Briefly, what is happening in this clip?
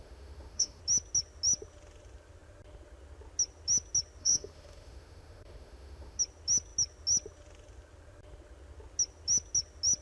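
Common kingfisher calling.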